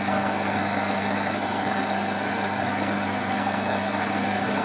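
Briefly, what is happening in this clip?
Metal lathe running steadily.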